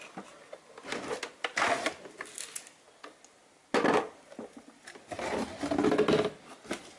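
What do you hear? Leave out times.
Handling noise as the plastic-bodied pressure washer is worked free of its tight cardboard box and set down: irregular scraping, rustling and knocks.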